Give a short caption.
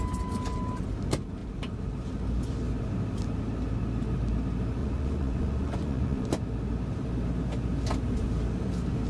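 Diesel four-wheel-drive pickup truck running and driving off, heard from inside the cab.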